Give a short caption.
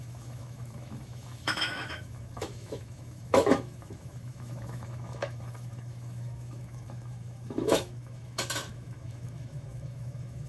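Chicken and potato stew bubbling in a pan on the stove, with a steady low hum underneath and about ten sharp clinks of a utensil knocking against the pan as it is stirred.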